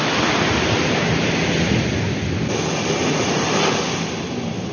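Sea waves breaking and washing on a sandy beach: a steady rushing noise, with some wind on the microphone.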